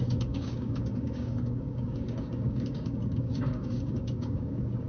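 Typing on a laptop keyboard: a patter of light key clicks over a steady low whir from the laptop's fan, which is running really loud.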